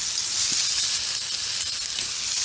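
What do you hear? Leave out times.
Chopped onions sizzling steadily in fat on a hot Blackstone 22-inch flattop griddle as they are turned with tongs.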